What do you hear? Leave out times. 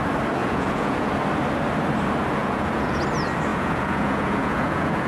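Steady outdoor background rumble.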